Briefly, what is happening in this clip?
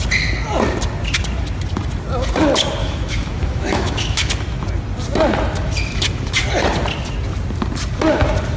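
Tennis ball being struck by racquets and bouncing on a hard court in a baseline rally.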